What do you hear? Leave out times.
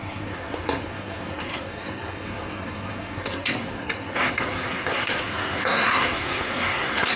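A metal ladle stirs and scrapes chopped onion, green chillies, whole spices and ginger-garlic paste frying in oil in an aluminium pressure cooker, knocking now and then against the pot.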